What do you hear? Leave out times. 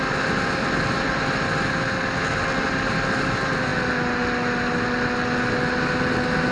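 The electric motor and propeller of a Dynam Hawk Sky RC plane in flight, a steady whine over a hiss.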